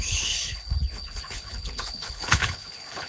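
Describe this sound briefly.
A steady high-pitched insect drone.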